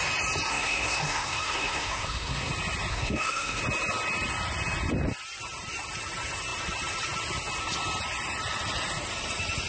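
Xiaomi Mi Vacuum Cleaner Mini (global version) cordless handheld vacuum running on car floor carpet: a steady rushing drone with a faint high whine over it. A few brief louder knocks come between about three and five seconds in, then the sound drops noticeably quieter and runs on steadily.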